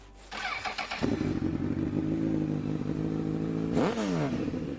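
A sport motorcycle's engine cranked on its electric starter, catching within about a second and settling into a steady idle. About four seconds in, the throttle is blipped once and the revs rise and fall back to idle.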